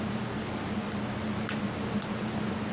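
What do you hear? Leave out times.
Push button of a cheap green laser pointer clicking on and off, about six sharp, irregularly spaced clicks. A faint steady low hum runs underneath.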